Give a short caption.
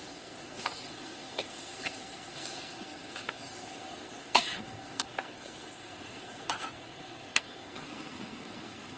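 Squid and shrimp stir-fry sizzling in a frying pan on a portable gas stove, with sharp clinks of a metal spatula against the pan.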